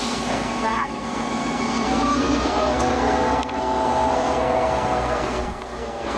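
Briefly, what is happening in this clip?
Diesel locomotive engine running as the locomotive moves past, a steady multi-tone drone.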